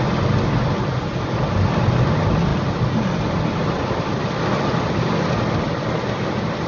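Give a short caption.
Heavy thunderstorm downpour: a steady rush of pouring rain with wind, without any distinct thunderclap.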